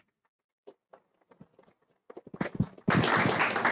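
Small audience applauding: a few scattered claps start about two and a half seconds in and build into steady applause with some laughter in the last second.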